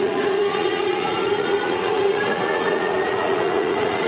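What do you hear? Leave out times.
Electric mountain-railway train wheels rumbling and knocking over the rails, quieting as the train slows into a station.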